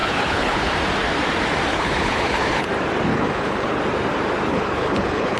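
Steady rushing of water from the many waterfalls cascading down a steep rock face, an even hiss-like roar without any rhythm.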